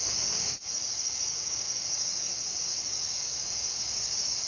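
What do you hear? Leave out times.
Cicadas singing in dense summer choruses, a steady high-pitched buzz heard in several recordings cut one after another, so the pitch and texture of the chorus change suddenly a few times.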